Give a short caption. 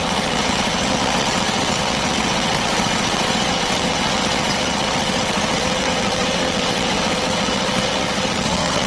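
Predator 670 V-twin gasoline engine running steadily on a test stand during its first test run.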